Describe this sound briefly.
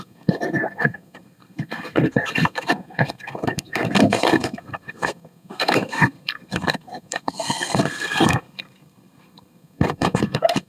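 Irregular scraping, rustling and knocking of kittens brushing their fur against and pawing at a small camera right at its microphone, in short uneven bursts with brief pauses.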